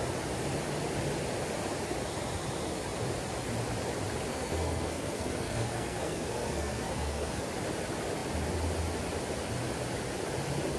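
Steady rush of water pouring over a wide concrete weir and running down a small rocky stream channel.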